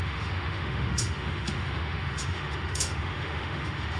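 A few faint light clicks of a hand tool on the metal parts of an opened inverter welding machine, over a steady low background rumble.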